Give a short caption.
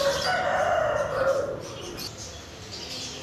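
A rooster crowing.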